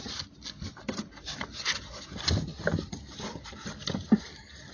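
Kittens scuffling and play-fighting on cardboard: a run of irregular scratching and rubbing strokes as their claws and bodies scrape across the box floor.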